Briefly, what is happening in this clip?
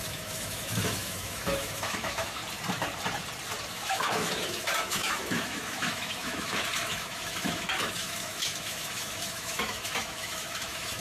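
Kitchen faucet running steadily into a stainless steel sink while things are washed.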